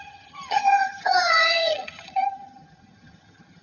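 A high-pitched wailing voice: a run of drawn-out cries that slide up and down in pitch, ending about two and a half seconds in.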